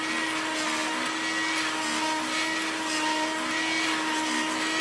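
Small rotary engraving machine engraving a leather wristband: its spindle motor runs with a steady whine, while short lower tones come and go underneath.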